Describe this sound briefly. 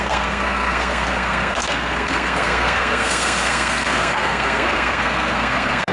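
A large vehicle's engine running steadily, with a few sharp clicks and knocks over it.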